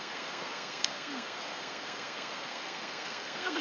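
Steady, even outdoor background hiss, with one sharp click about a second in. A person's voice begins near the end.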